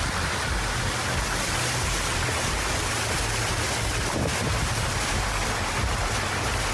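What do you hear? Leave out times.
Cars driving through standing floodwater on a highway: a steady hiss and splash of tyres pushing through the water, with wind rumbling on the microphone.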